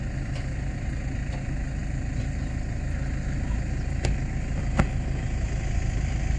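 Vehicle engine idling, a steady low rumble, with two short clicks a little after four and five seconds in.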